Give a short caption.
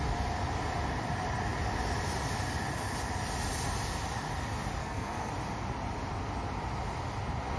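ALFA-X (E956) experimental Shinkansen pulling out of the platform: a steady rumble of the train rolling past, with a whine that rises in pitch as it gathers speed.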